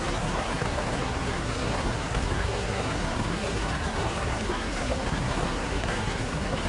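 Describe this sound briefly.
Steady rushing noise, even from low to high pitches and unchanging throughout, like a flowing stream: the masking background track of a subliminal affirmation recording.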